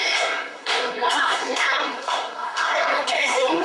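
A group of children's voices singing together while clapping hands in a steady rhythm, about two claps a second; the claps come in about half a second in.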